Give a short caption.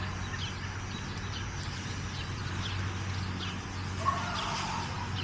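Outdoor animal calls: small birds chirping throughout.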